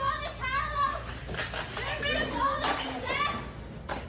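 High-pitched shouting voices: a string of short, shrill yells and cries, with no clear words.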